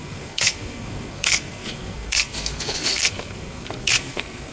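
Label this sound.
finger snaps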